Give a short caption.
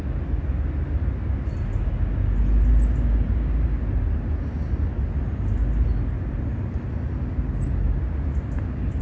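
Steady low rumble of road traffic, with faint, short, high bird chirps scattered throughout.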